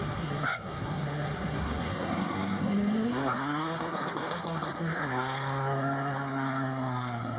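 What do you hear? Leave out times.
Two Volkswagen Passats' engines racing each other down a drag strip. They hold steady revs at the line.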